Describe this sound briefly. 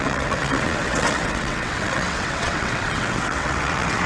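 Steady low rumble of heavy engines under a constant noisy hiss.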